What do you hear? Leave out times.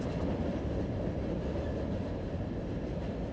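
Six-axle diesel freight locomotive working hard as it hauls a train of scrap-metal gondolas over a girder railroad bridge.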